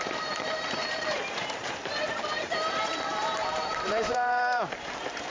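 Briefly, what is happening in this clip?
Roadside spectators calling out drawn-out cheers to passing marathon runners.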